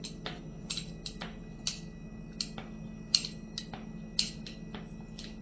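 Pizza cutter wheel clicking and scraping against a stone countertop as it makes short slits through soft dough: a series of short, irregular clicks, about two or three a second, over a low steady hum.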